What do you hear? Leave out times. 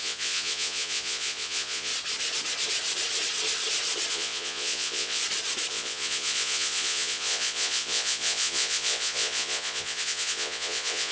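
Fingers rubbing soft pastel into drawing paper, smudging it in with quick, steady back-and-forth strokes: a continuous dry rasping.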